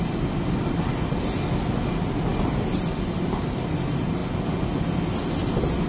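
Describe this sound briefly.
Steady mechanical drone of a CLM S.feed-M manual feeder with vacuum suction and its flatwork ironer line running.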